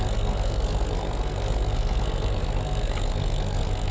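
Tractor engine idling with a steady low throb.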